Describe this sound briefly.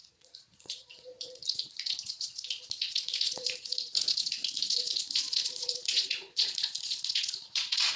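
Water being poured onto a hard floor and splashing around a dried root.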